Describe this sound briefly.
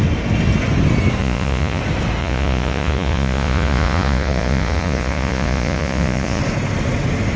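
Farm tractors' diesel engines and passing cars moving slowly in a convoy close by: a steady low rumble of engines and tyres.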